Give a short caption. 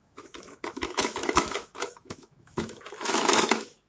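Hard plastic containers, lids and utensils being handled on a metal tray: irregular clicks, knocks and short bouts of clatter.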